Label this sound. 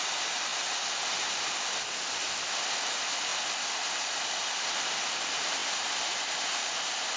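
CNC router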